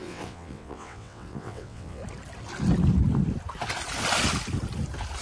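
Wind buffeting the microphone over choppy waves slapping and splashing against the bow of a small wooden boat, with louder gusts and a splash from about two and a half seconds in.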